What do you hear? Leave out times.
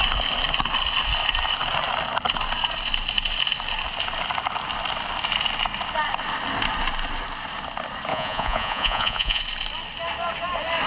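Fire hose nozzle spraying a jet of water, a steady hiss, with people shouting over it throughout.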